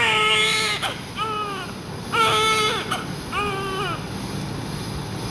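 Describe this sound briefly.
Newborn baby crying in about five short wails with brief breaths between them.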